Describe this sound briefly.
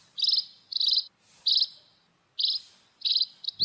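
Munia lure calls.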